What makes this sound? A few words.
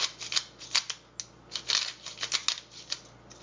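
pepper grinder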